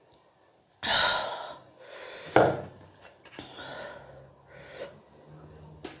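A woman gasps twice, loud and breathy, after a drink of very spicy pani puri water: a reaction to the chilli heat. Softer breathing and small mouth sounds follow.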